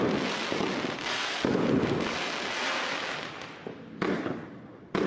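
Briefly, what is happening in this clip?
A 24-shot consumer fireworks cake firing in quick succession. Each shot launches and bursts into a trail of glittering crackle.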